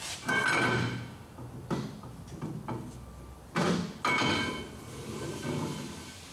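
Rear axle shaft of a Dodge Ram 1500 being slid out of the axle housing, clanking metal on metal with a brief ringing after each knock. The loudest clanks come about half a second in and again around three and a half seconds in, with lighter knocks between.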